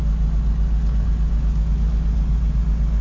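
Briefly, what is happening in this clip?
Piper PA-31's twin piston engines running steadily at low power on the ground, heard from inside the cabin.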